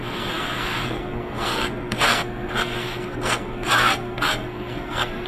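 A table knife spreading soft butter spread across the crust of hot skillet cornbread: a run of short scraping strokes, about two a second, beginning about a second in.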